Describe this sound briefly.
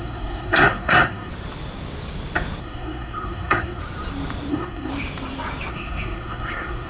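Steady high-pitched insect buzz from crickets or cicadas.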